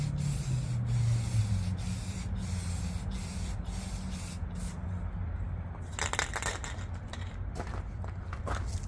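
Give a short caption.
Rust-Oleum aerosol spray-paint can spraying in a long hiss with many brief breaks as it is worked over the hood.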